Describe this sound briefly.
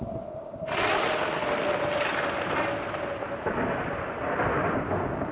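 Thunder: a low rumble.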